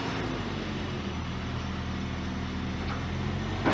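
An engine running steadily with a low, even hum. A single sharp knock comes near the end and stands out above it.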